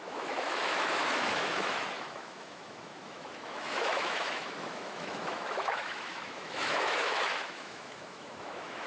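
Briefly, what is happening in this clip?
Ocean waves breaking and washing in.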